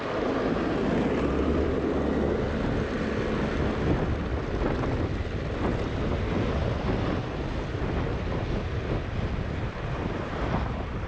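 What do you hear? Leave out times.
Wind buffeting the microphone of a moving motorcycle, with the motorcycle's engine and road noise underneath as a steady low rumble.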